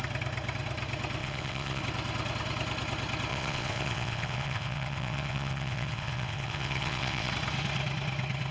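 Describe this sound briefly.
2007 Harley-Davidson Ultra Classic's air-cooled Twin Cam 96 V-twin idling steadily.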